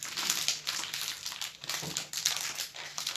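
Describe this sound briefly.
A plastic biscuit wrapper crinkling continuously and irregularly as it is handled and opened.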